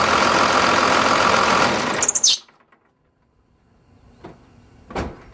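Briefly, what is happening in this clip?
A 2001 Dodge Ram 2500's 5.9-litre Cummins inline-six turbo diesel idling steadily.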